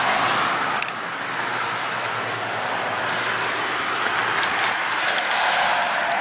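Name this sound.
car engine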